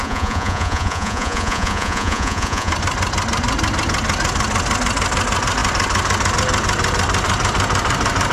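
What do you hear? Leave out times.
Old stationary engine running steadily with a fast, even beat.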